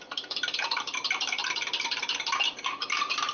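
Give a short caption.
A utensil beating egg and milk in a glass measuring cup.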